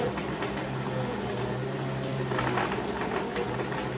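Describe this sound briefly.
Klarstein stand blender running steadily at high speed, crushing frozen fruit, with the frozen pieces clattering loudly against the jug.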